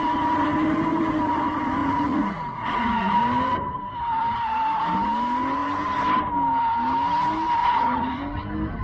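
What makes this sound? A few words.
drifting car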